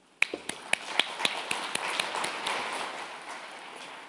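Audience applauding in a hall, starting suddenly about half a second in with sharp separate claps that merge into steady applause and then slowly fade.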